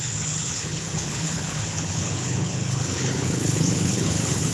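A steady, motor-like drone with a hiss over it, getting a little louder in the second half.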